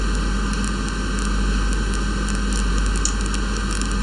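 Steady electrical mains hum with static hiss on the microphone line, and a few faint ticks.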